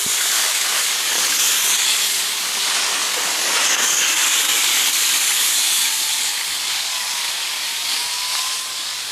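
Steady hiss of snowboards sliding and scraping over packed snow, swelling about three and a half seconds in and easing toward the end, mixed with wind rushing over the microphone.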